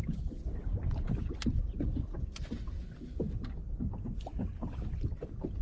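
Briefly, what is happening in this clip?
Small waves lapping and slapping against a boat's hull in irregular knocks, over a low steady rumble.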